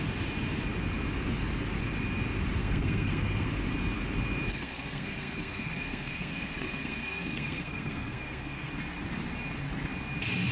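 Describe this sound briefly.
Steady machinery noise of a running plastic foam board extrusion line: a hiss with a thin high whine over a low hum.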